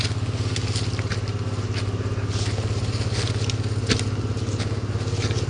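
Footsteps crunching and crackling through dry leaf litter, with one sharper snap a little past the middle, over a steady low drone.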